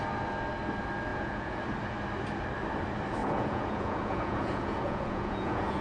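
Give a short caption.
Running sound inside a JR East E233 series motor car (MoHa E233) at speed.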